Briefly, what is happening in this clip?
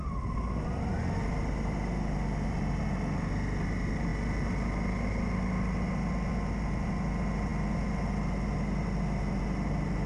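Honda XRV750 Africa Twin's V-twin engine under way, with wind rushing past the camera mount.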